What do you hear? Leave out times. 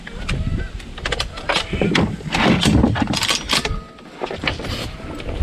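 Gear being handled in a duck boat: irregular rustling, knocks and bumps against the hull.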